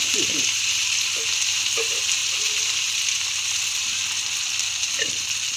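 Crickets frying in hot oil in a pan, a steady sizzle as they are fried until crisp.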